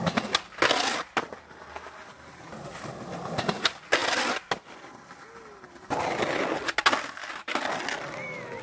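Skateboard wheels rolling on concrete, broken by several sharp clacks of the board popping and landing across a few tricks.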